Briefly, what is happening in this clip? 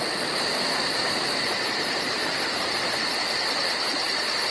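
Steady insect chorus: constant high trilling with a fast, even pulsing chirp above it.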